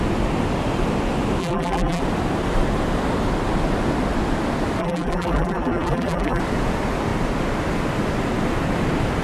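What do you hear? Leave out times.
Steady wash of ocean surf breaking, with wind rumbling on the microphone.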